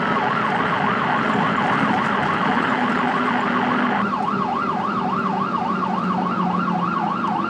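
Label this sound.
siren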